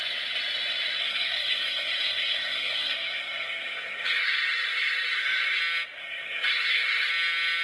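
Sound-decoder horn of an HO-scale Baldwin Centipede diesel model locomotive, played through the model's small onboard speaker. It gives a short blast about three and a half seconds in, then a longer one a second later. Before the horn, the model's recorded diesel engines idle.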